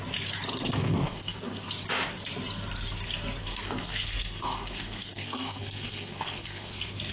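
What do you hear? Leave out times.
Tortang malunggay (moringa leaves and string beans in beaten egg) frying in oil in a stainless steel skillet: a steady sizzle and crackle, with a few louder pops.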